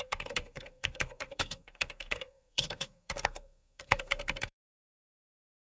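Typing on a computer keyboard: a quick, uneven run of keystrokes that stops abruptly a little under five seconds in.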